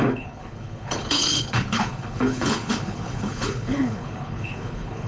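Plates and serving utensils clinking and clattering: a loud knock at the start, then a string of sharp clinks, one about a second in ringing briefly.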